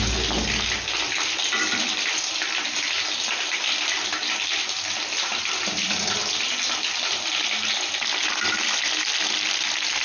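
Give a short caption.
Marinated chicken 65 pieces deep-frying in hot oil: a steady, dense crackling sizzle.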